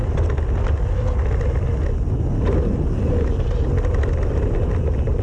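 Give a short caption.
Wind blasting a mountain bike's fork-mounted action camera microphone during a fast trail descent, a deep steady rumble, with the bike's tyres and suspension rattling and knocking over the dirt.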